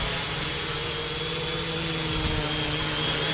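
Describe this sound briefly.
Modded Hobbyking Talon V1 quadcopter's motors and propellers whining in flight, the pitch wavering as the throttle changes.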